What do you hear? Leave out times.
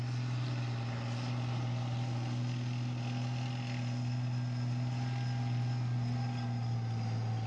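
Heavy tracked armoured vehicle's engine running: a loud, steady deep drone with a fainter high whine held above it.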